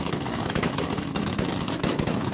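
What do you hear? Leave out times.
Mk3 Toyota Supra's exhaust banging and popping in a fast, continuous run of sharp cracks as the engine is held on a two-step launch limiter.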